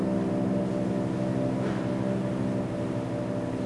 montelparo, aspettando paesaggi umani, aprile, ore, con igig - kasinsky "aspettando paesaggi umani" 29 aprile 2008, ore 17.51, con igig